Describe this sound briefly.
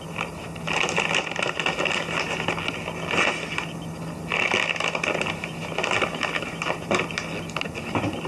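A foil-lined snack bag crinkling and rustling in irregular bursts as a dog pushes its muzzle inside and shoves the bag about, with short quiet gaps between bursts.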